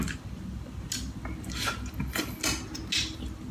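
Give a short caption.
Roasted duck being pulled apart by hand and eaten: scattered wet clicks and crackles.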